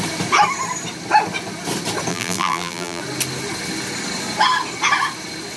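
A dog barking about five times in short calls, the first two the loudest, over steady low background noise.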